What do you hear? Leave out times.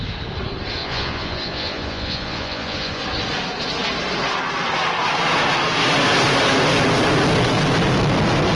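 F-16 fighter jet flying overhead.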